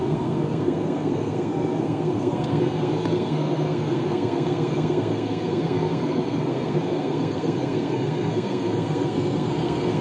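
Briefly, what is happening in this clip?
Steady noise of a fighter jet's engines and cockpit airflow heard inside the cockpit during a night carrier approach, unchanging throughout.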